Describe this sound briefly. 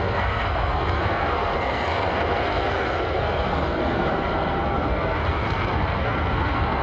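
An F-15 jet taking off on afterburner, a loud, steady jet noise that holds throughout.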